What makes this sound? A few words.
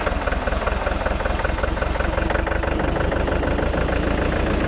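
diesel engine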